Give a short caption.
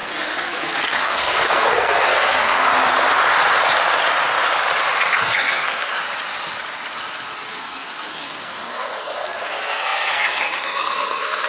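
HO-scale model train running on its track, heard from on board: a continuous mechanical running noise of motor and wheels.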